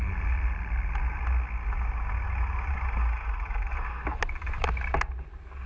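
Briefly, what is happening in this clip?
Wind rumble on a GoPro's microphone while riding a mountain bike, with the bike's rattles and sharp knocks over rough ground.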